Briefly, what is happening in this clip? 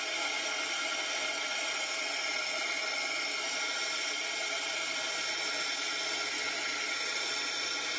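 Handheld craft heat tool blowing hot air to dry wet watercolour paint.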